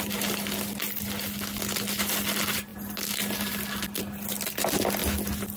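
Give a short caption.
Hands squeezing and crushing fresh white gym chalk in a bowl: a dense, irregular crunching and crumbling with many sharp little snaps as the blocks break into powder, over a faint steady low hum.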